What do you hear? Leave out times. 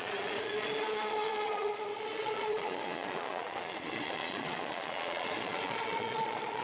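Vintage electric multiple unit (EMU) local train running close by, its wheels clattering and clicking over the track while a motor whine climbs in short steps.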